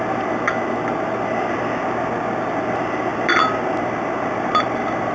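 A few faint, sharp glassy clicks, four in all and spread out, over a steady low hiss.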